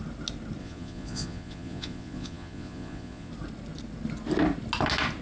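Side cutters nipping through the lead wire of a washing-machine motor's carbon brush: a few faint ticks of the tool and small metal parts being handled, then a short cluster of sharp clicks about four and a half seconds in.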